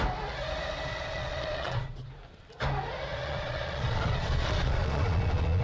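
Newly installed inboard boat engine started with the key: the starter cranks for about a second and a half and stops, then cranks again about two and a half seconds in until the engine catches and runs, its low hum growing louder near the end.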